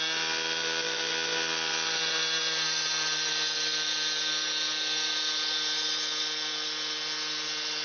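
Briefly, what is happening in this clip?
Two-stroke gas cut-off saw revving up to full speed and cutting through a concrete curb, with water fed onto the blade.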